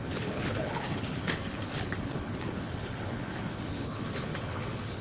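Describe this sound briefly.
Insects trilling steadily and faintly, with scattered sharp clicks and a few brief scraping sounds.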